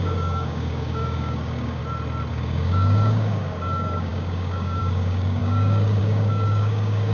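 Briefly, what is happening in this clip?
Case backhoe loader's diesel engine revving up and down as it scoops rock, with a few knocks of rock against the bucket early on.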